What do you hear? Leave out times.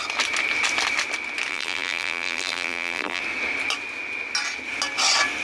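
A spoon stirring and scraping shrimp and chicken in a metal pot, with many quick clinks against the pot over the sizzle of the simmering food.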